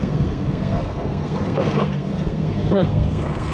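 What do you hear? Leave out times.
Steady low drone of a motorboat engine out on the water.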